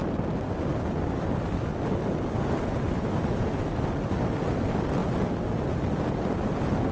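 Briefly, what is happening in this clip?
Wind buffeting the microphone and rushing air while riding an OLA S1 Pro electric scooter at highway speed on a wet road, with no engine note, only a faint motor and tyre noise beneath.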